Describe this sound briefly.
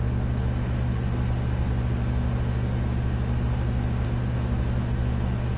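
A steady low hum with a faint even hiss, unchanging throughout: background room tone.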